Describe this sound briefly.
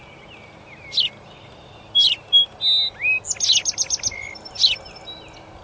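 Sparrow chirping.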